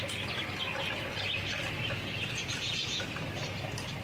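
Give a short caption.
Small birds chirping and twittering over and over.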